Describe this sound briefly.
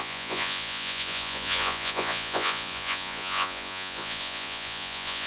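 Minced garlic sizzling in hot oil in a wok as it is sautéed toward browning.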